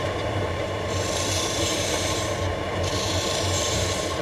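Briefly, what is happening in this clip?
Wood lathe running with a steady hum while a gouge cuts a spinning laminated wood blank. The hiss of the cut keeps breaking off and starting again as the tool is worked along the rest.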